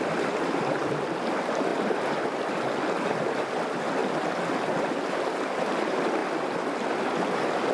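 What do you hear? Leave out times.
Fast, shallow river water rushing steadily over a broken, stony riffle.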